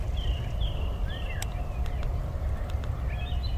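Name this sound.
bird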